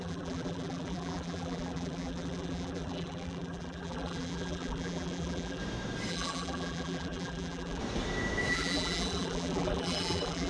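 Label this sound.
train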